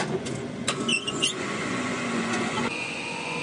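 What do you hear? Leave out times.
Metal lathe running, its chuck spinning a steel axle shaft with a steady hum. Before it gets going there are a few sharp metallic clicks and taps as the part is handled, and two brief high squeaks.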